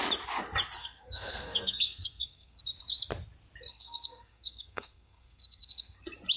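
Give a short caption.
Newly hatched chick peeping: short, high chirps repeated many times, with some knocks and rustling in between.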